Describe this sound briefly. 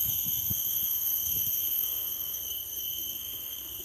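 Insects droning in several steady high-pitched tones.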